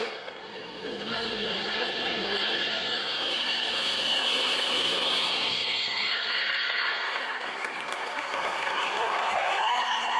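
Audience applauding, swelling to full strength about a second in, with whistling near the end.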